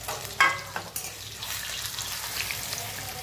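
Besan-coated capsicum pieces sizzling steadily in hot oil in a kadhai, with one sharp clink about half a second in.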